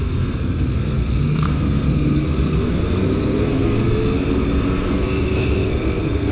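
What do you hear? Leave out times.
Several sport motorcycle engines rumbling in a slow-moving pack.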